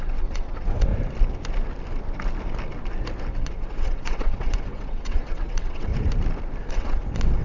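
A bicycle being ridden, heard from a camera mounted on its frame: a steady low rumble of wind and tyres, with irregular sharp clicks and rattles from the bike.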